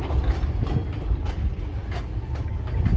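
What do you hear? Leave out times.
Empty freight wagons of a Tasrail train rolling past: steel wheels clicking and clattering over the rail joints above a steady low rumble.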